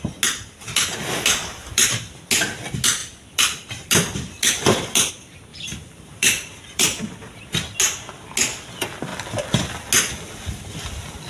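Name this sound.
metal tool strikes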